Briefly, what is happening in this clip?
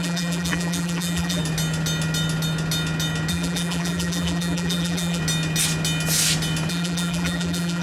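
Diesel switching locomotive running with a steady low hum, while railroad crossing bells keep ringing.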